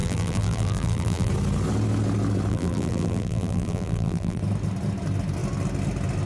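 V8 engine of a 1955 Chevrolet 210 restomod running with a steady low rumble as the car rolls past at walking pace, getting a little quieter about halfway through as it pulls away.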